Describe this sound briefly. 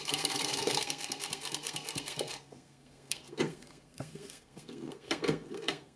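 Jack 9100BA industrial computerized lockstitch sewing machine stitching in several short runs with pauses between them, as it stops at each corner of a triangle so the fabric can be turned.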